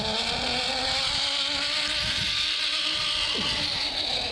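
A motor engine running steadily, its pitch rising a little over the first couple of seconds and then holding.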